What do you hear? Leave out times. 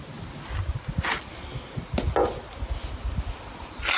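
Steel trowel and pointing tool scraping wet mortar off the trowel and into brick joints, in short rasping strokes with sharp taps and clicks between them.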